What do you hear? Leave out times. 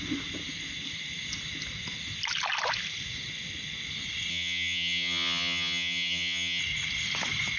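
Night chorus of insects and frogs in a flooded rice paddy.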